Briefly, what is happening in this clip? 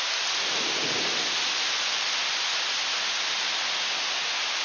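Heavy rain falling steadily during a thunderstorm, picked up by a front-door security camera's microphone.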